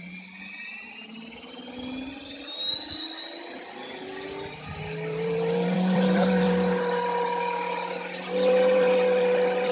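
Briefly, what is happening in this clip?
Scale RC Eurocopter EC145 helicopter's electric drive spinning up on the ground.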